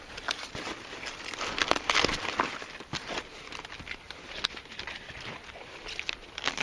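Large romanesco cauliflower leaves rustling and crackling as they are handled and pushed aside close to the microphone, with irregular sharp snaps and clicks.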